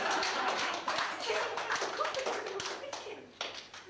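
Audience applause, dense at first and thinning out to scattered claps over a few seconds, with voices underneath.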